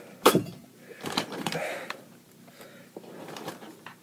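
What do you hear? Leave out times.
Irregular knocks, clicks and rustling from a person moving about close to the camera, bending over an office chair and handling the device.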